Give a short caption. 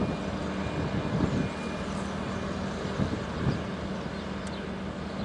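Steady low drone of a ship's engine, with a few light gusts of wind on the microphone.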